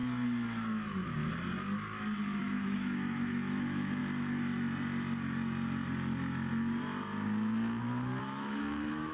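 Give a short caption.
Ducati 1199 Panigale's Superquadro V-twin at racing speed on track, heard from on the bike with wind rushing.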